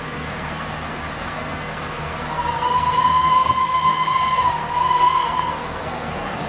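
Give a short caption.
Diesel train idling with a steady hum.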